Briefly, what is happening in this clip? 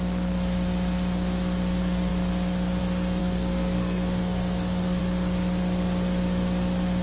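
Steady electrical hum in the audio line, unchanging throughout, a low buzzy tone with several fainter overtones and faint hiss.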